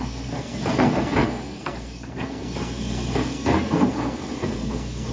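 Tracked excavator's diesel engine running steadily, with scattered knocks as its bucket backfills a trench with soil.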